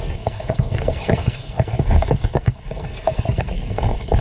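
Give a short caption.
Sea water slapping and splashing against a moving kayak's hull on choppy water.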